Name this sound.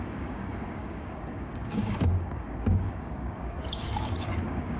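pouring liquid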